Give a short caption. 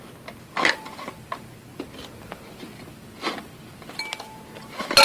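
Handling noise from a vintage GE stand mixer and its mixing bowl, with the motor off: scattered light clicks and taps.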